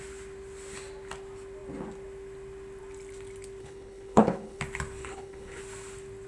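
Hands rubbing margarine into flour in a plastic bowl, a faint scraping, with one sharp knock about four and a half seconds in and a few lighter clicks just after. A steady hum runs underneath.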